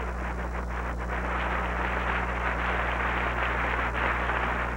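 Audience applauding, swelling a little about one and a half seconds in, over a steady low hum.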